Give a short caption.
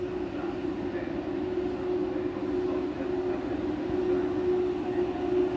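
A Frecciarossa high-speed electric train approaching along the platform track. Its running noise grows steadily louder over a constant, even hum.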